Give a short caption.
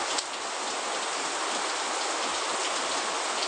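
Steady rain falling, a dense, even hiss.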